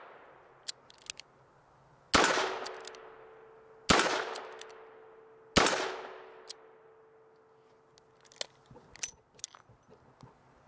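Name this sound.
revolver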